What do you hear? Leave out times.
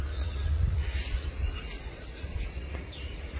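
Outdoor ambience with birds chirping now and then.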